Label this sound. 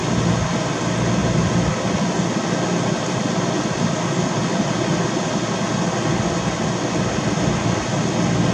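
machine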